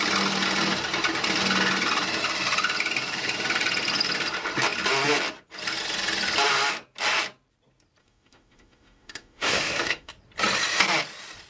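Cordless drill running against the steel floor plate, drilling out holes for riv nuts. A steady whir for about six seconds, then several short bursts that cut off abruptly.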